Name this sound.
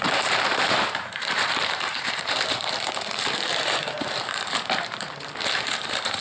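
plastic bag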